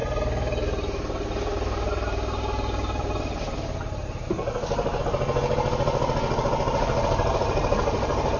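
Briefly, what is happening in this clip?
Elephants calling.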